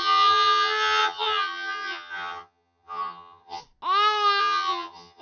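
A baby crying: four long wails, each falling in pitch at its end, with short faint sobs between the second and third.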